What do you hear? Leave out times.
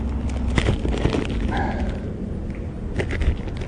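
Plastic soft-bait bag crinkling and rustling in the hands, with scattered crackles as a lure is pulled out of it.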